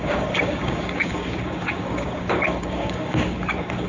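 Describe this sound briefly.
Nestling bird being hand-fed from a syringe.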